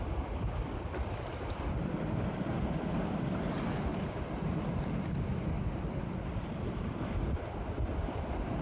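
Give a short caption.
Strong wind buffeting the microphone over waves washing on a rocky shore: a steady rushing noise.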